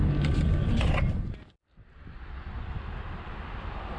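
Clicking and rattling up close from handling an electric scooter's handlebar, over a steady low hum. It cuts off abruptly a little under two seconds in, and after a brief gap a fainter steady outdoor noise follows.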